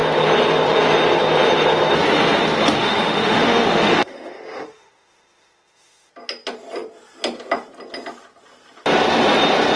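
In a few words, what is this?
power tool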